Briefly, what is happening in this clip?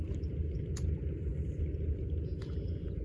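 Wind buffeting the microphone as a steady low rumble.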